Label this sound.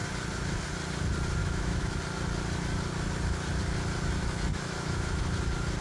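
engine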